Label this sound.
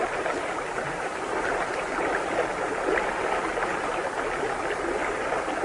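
stream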